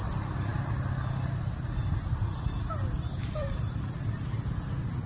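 Steady high-pitched drone of insects in the grass, over a low rumble, with a few faint short chirps about the middle.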